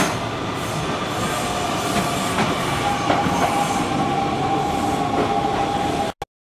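Electric commuter trains running through a station platform: a steady rumble of wheels on rails with clacks over the rail joints. A steady whine joins about halfway through. The sound cuts off abruptly near the end.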